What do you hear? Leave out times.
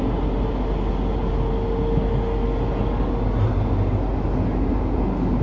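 Cologne Stadtbahn light-rail car running, heard from inside the car by the doors: a steady rumble of wheels and running gear.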